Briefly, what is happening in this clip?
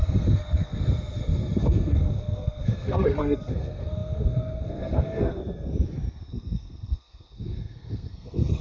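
Easy Iskra model jet's 50 mm electric ducted fan whining steadily in flight.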